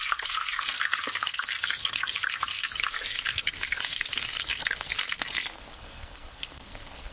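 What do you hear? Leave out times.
Breaded balut duck eggs deep-frying in hot oil in a steel wok.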